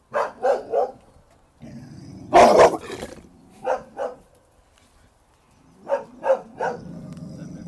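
American Staffordshire terrier barking in quick runs of two or three barks, the loudest burst about two and a half seconds in. It is aggressive territorial barking at a stranger at the fence of its pen.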